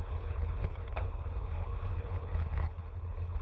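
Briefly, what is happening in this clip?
Wind buffeting a handlebar-mounted camera's microphone on a road bike moving at about 30 mph, a steady low rumble over the hiss of tyres on asphalt, with occasional sharp clicks from the bike.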